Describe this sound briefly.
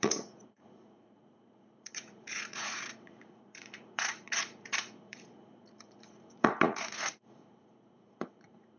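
Clear plastic packaging of an Apple Remote being pried and pulled open by hand: a string of sharp plastic clicks and snaps with bouts of crinkling in between.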